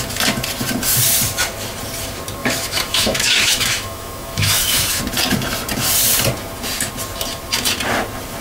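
Thick pages of a photo program book being turned: about six soft paper rustles and slides with light flicks, the loudest a little over a third of the way in.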